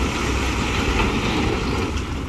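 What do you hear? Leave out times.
Diesel engines of heavy earthmoving machinery running.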